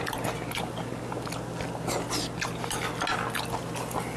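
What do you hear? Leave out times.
Close-miked wet chewing of a mouthful of raw beef and chopped octopus (tangtangi).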